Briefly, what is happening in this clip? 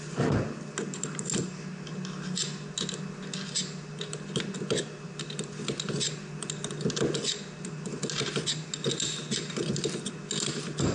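Irregular clicks and taps of small metal parts being handled and fitted on an MSD distributor.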